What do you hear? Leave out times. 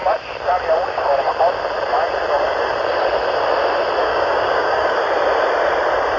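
Yaesu FT-470 handheld radio's speaker playing the AO-91 FM satellite downlink.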